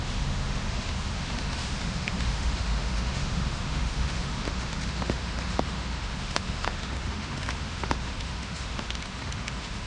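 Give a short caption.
Outdoor ambience: a steady low rumble and soft hiss, dotted with scattered light ticks and crackles at irregular intervals.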